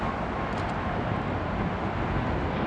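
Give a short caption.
A Boeing 777-300's twin jet engines at takeoff thrust: a steady, loud jet roar.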